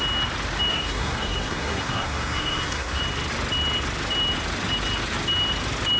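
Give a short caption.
Small box-bodied truck reversing.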